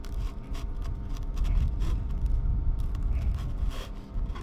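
A table knife cutting through a cooked duck breast on a paper plate, with repeated scrapes and clicks of the blade and metal tongs against the plate, over a steady low rumble.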